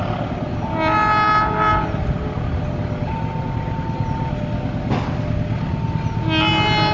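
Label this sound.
train horn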